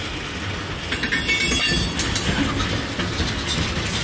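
Tank cars of a freight train rolling past, a steady low rumble of wheels on rail, with a short run of clicks about a second in.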